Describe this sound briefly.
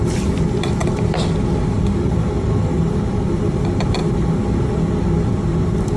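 Steady low mechanical hum, with a few faint clicks and taps of a metal spatula against a plastic weigh boat as powder is spooned onto an analytical balance.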